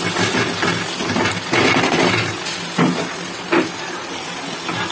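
Wooden spatula stirring and scraping chicken fry in a clay pot, with louder scrapes about one and a half, two and a half and three and a half seconds in, over a steady low hum.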